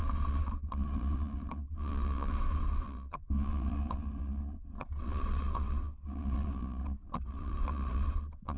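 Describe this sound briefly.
Rhythmic swimming sounds close to a full-face snorkel mask.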